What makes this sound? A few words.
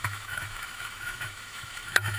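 skis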